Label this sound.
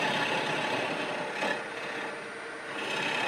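wood lathe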